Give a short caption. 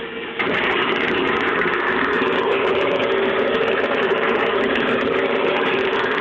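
Wood lathe spinning a long wooden spindle while a hand-held turning tool cuts it: a steady motor hum under the continuous rough noise of the cut.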